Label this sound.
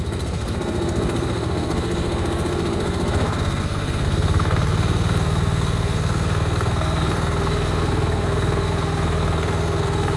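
sawmill engine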